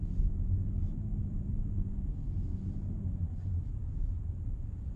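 Low rumble inside the cabin of a 2018 Genesis G80 Sport rolling slowly, with a steady low hum that fades out about three and a half seconds in.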